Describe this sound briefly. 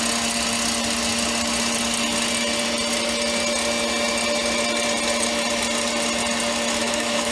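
KitchenAid Heavy Duty stand mixer running steadily on high speed, its wire whisk beating egg whites into meringue. The motor gives a constant, even-pitched whine over a whirring hiss.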